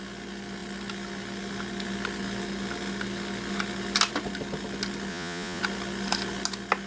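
Screwdriver working the screws out of a small plastic Ethernet adapter's housing, with a few sharp clicks and taps of metal on plastic, the clearest about four seconds in. A steady low hum runs underneath.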